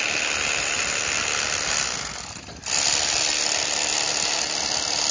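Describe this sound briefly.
Electric fillet knife running, its two serrated reciprocating blades buzzing as it cuts along a northern pike fillet's rib cage.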